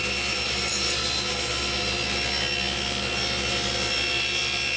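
Table saw running with a steady whine, its blade cutting through hardwood; the hiss of the cut grows brighter about four seconds in.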